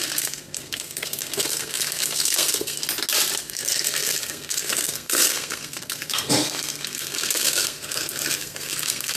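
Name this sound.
plastic wrapper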